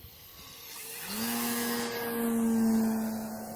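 Radio-controlled model jet flying past: a rushing noise with a steady hum that builds from about half a second in, is loudest near the end, then starts to fade as it passes.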